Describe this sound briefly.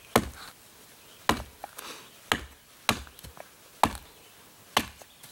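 Hatchet chopping a short log section held on a fallen log, hewing out a spoon blank.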